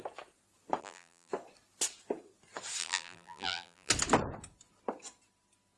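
Footsteps on a stage floor and a door being worked, a string of short knocks with one loud door thud about three and a half seconds in.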